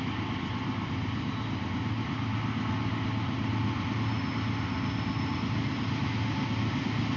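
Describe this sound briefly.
Diesel locomotives hauling a loaded freight train approach and pass close by, a steady low engine drone that grows louder as they near.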